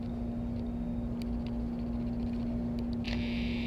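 A steady mechanical hum over a low rumble, with a few faint clicks. About three seconds in, a hiss comes in and lasts to the end.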